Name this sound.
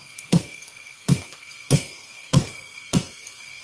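palm stalk beating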